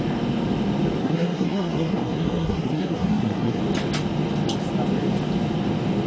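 Steady cabin noise inside an Airbus A320 with its engines running at low power, even and unchanging in level. A couple of faint brief rattles come about three and a half and four and a half seconds in.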